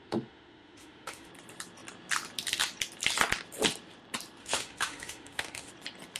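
A trading-card pack wrapper being torn open and crinkled by hand, a rapid run of crackling rustles that is loudest in the middle, after a light tap near the start.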